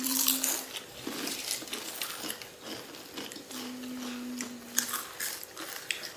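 People chewing and crunching Doritos Flamin' Hot tortilla chips, with many short crisp crunches. Two short low steady hums stand out, one at the start and a longer one about three and a half seconds in.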